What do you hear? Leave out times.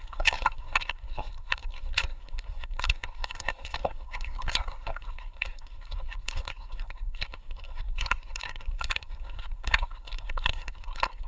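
Weimaraner wading and swimming through a reed bed, heard close from a camera on its back.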